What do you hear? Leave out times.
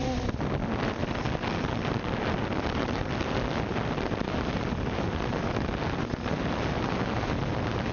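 Multirotor drone's motors and propellers buzzing steadily, recorded by the drone's own onboard camera, with wind rushing over its microphone.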